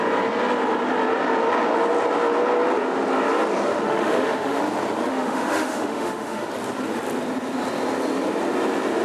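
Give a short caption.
A pack of BriSCA F1 stock cars racing on a shale oval, many engines running at once with their notes rising and falling.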